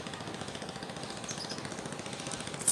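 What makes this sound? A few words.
boat engine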